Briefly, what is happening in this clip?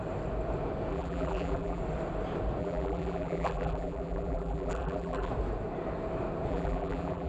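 Subway train running through a tunnel, heard from inside the leading car: a steady rumble with a steady whining tone, and scattered sharp clicks as the wheels cross rail joints.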